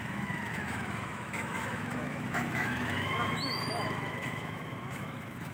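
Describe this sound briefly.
Motorcycle engines running steadily under several people shouting.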